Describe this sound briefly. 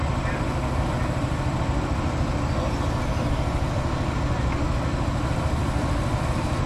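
Steady low mechanical hum of a running motor, even and unbroken.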